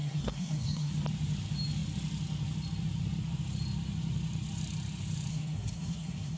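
A steady low engine hum, as of a motor running at idle. Faint short high chirps come about once a second, with a few light clicks.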